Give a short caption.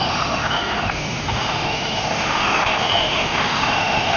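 Plastic toy truck pushed by hand along a concrete wall. Its wheels rolling on the rough top give a whirring whine that wavers up and down in pitch with the push. The whine stops and restarts abruptly several times.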